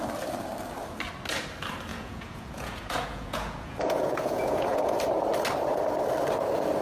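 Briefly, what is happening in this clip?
Skateboard wheels rolling on concrete, broken by repeated sharp pops and landing cracks of the board, with the trucks scraping along a concrete ledge in a grind.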